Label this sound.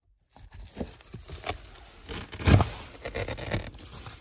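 handling noise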